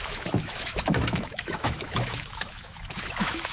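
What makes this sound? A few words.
fish splashing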